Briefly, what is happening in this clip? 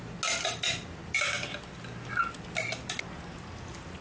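Metal whisk and spoon clinking, tapping and scraping against glass mixing bowls as a sour cream and soup mixture is scraped into sliced zucchini and stirred in. The taps are irregular.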